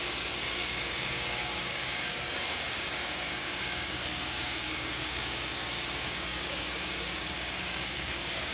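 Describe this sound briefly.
Shengong MJY142U-35 multi-blade rip saw running steadily and ripping log cants into boards, a steady motor hum under the hiss of the blades in the wood.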